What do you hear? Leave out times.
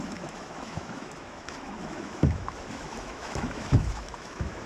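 River water rushing and splashing around a kayak, with wind buffeting the microphone.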